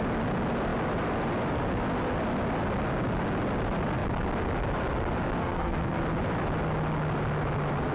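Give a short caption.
Honda CBR600RR's inline-four engine running at road speed, mixed with heavy wind rush on the bike-mounted camera's microphone, loud and steady throughout.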